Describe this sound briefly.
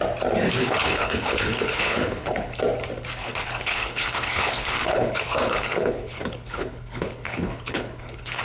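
A dog eating dry kibble from a stainless steel bowl: kibble rattling and clinking against the metal and being chewed, in irregular spurts of quick clicks.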